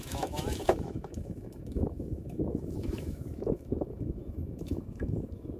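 Wind buffeting the microphone, with light water splashes and small knocks as a fishing net is drawn up over the side of a small boat.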